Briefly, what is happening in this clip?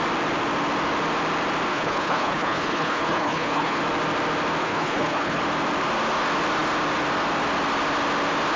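Detroit Diesel 6-71 two-stroke inline-six diesel running loud and steady, shortly after a cold start.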